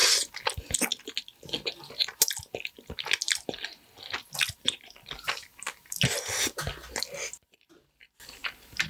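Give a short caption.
Wet, close-up chewing and mouth sounds of eating creamy shrimp fettuccine alfredo: a dense run of small sticky smacks and clicks.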